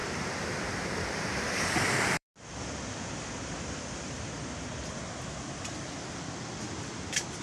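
Steady wash of sea surf breaking below, mixed with wind on the microphone. It cuts to silence for a moment about two seconds in, then a similar steady hiss resumes with a sharp click near the end.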